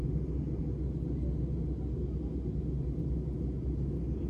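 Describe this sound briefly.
Steady low rumble of an Airbus A320 airliner, unchanging throughout.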